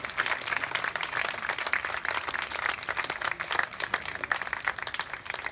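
Audience applauding, a dense patter of many hands clapping that thins out and drops in level near the end.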